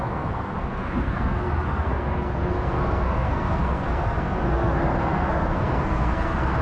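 Steady rushing outdoor noise with a low rumble throughout, from the flowing river and wind, heard through an action camera's microphone.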